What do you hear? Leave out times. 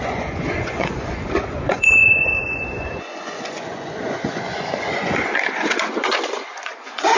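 Mini skateboard's wheels rolling on concrete, with several sharp pops and slaps of the deck as tricks are popped and landed.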